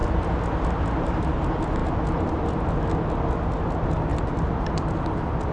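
Footsteps in a quick, regular patter, about four a second, over a steady low rumble.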